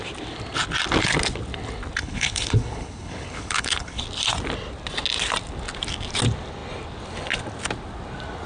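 Fillet knife scraping and clicking along an albacore tuna's backbone as the loin is cut free, in short, irregular strokes.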